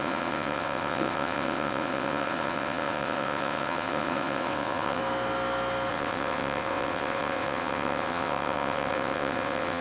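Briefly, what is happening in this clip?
Aquarium pump humming steadily, with a few light taps.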